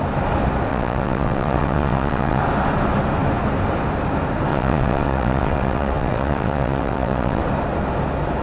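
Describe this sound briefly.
Steady engine hum and tyre-on-road noise of a vehicle driving along a road.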